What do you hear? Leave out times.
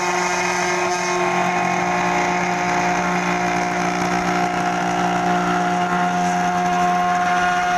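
CNC router's 500 W spindle with a 3 mm end mill running and cutting into a coconut shell: a steady multi-tone whine over a grinding hiss, with some tones shifting pitch now and then as the cut moves.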